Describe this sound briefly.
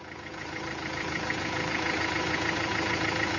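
Engine idling with a steady, even rhythmic pulse.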